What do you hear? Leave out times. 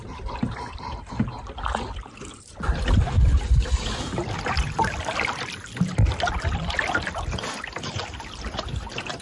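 Canoe being paddled on a lake: paddle strokes through the water, with trickling and dripping.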